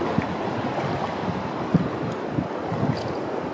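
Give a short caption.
Feet wading through shallow seawater, making small irregular splashes over a steady rush of wind and lapping water.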